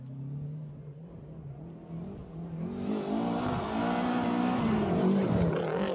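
Lancia Delta rally car's engine revving hard as it approaches and passes close by. The engine note rises and dips with gear changes, growing much louder about halfway through.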